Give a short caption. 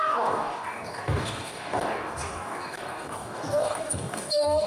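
Table tennis balls clicking on bats and tables from several games at once, with indistinct voices and a few louder calls from players.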